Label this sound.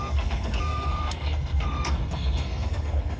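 backup alarm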